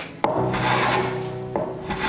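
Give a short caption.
Hand block plane shaving wooden inlay strips flush with an oak tabletop.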